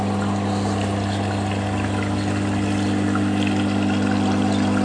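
Steady low hum with a few even overtones over water flowing and trickling through the tank of a transformer oil-water separator.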